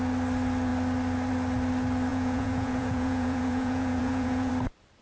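Steady electrical hum: one clear tone with overtones over a lower drone, cutting off suddenly about four and a half seconds in and leaving only faint hiss.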